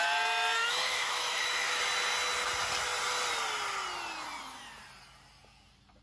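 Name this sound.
router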